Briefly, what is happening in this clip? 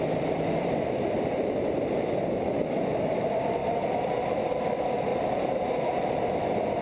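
Steady wind rushing over an action camera's microphone from a flying tandem paraglider's airspeed, a loud even roar with a faint wavering whistle in it.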